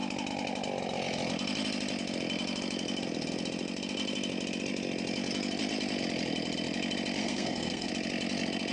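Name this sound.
chainsaw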